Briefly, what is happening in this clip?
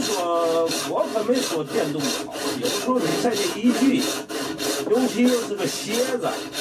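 Hand frame saw with a thin tensioned blade cutting a block of hard wood.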